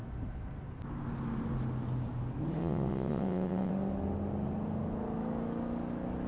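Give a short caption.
A car being driven on city streets: steady road and tyre noise.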